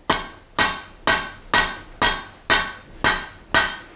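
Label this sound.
hammer on anvil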